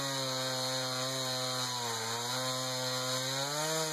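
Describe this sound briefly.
Jonsered 2091 two-stroke chainsaw (about 93 cc) with a 20-inch bar and rip chain, running under load in a mini mill and ripping a pine cant lengthwise. The engine note holds steady but dips in pitch and recovers several times.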